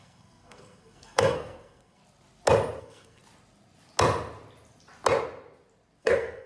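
Cleaver chopping turtle meat on a thick wooden chopping block: five hard chops, roughly one a second, each ringing briefly.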